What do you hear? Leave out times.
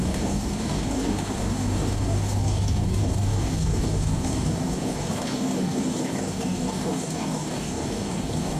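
Water trickling and pouring steadily.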